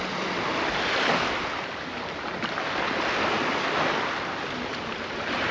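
Small sea waves washing onto the beach, a steady hiss of surf that swells three times, about every two seconds.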